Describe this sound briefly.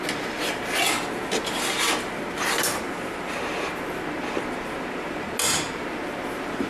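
A wire coat hanger and coax cable rubbing and scraping as they are pulled through a grommet, in a few short scrapes.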